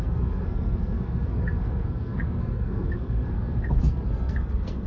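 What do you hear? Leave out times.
Steady road and tyre rumble inside a moving Tesla Model 3's cabin.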